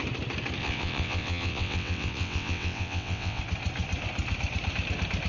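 Single-cylinder diesel engine of a three-wheeled cargo vehicle running at standstill, a steady chugging of about eight beats a second that grows louder about half a second in.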